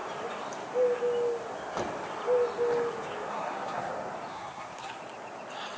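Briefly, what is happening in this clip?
Distant air ambulance helicopter as a steady rotor-and-engine wash, fading slowly as it flies off.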